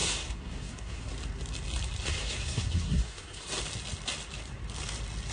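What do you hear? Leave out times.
Fabric rustling and crumpling as a pink blouse is handled, shaken out and pulled on over the arms, in irregular swishes.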